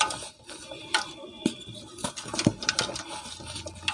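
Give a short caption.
Hands crumbling and rubbing dry cement powder and crumbly cement chunks in a bowl, making irregular gritty crunches, scrapes and small clicks.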